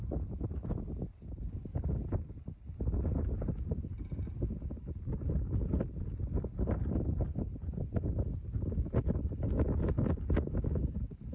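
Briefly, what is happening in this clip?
Wind buffeting the phone's microphone, a loud gusty rumble with many short thumps throughout.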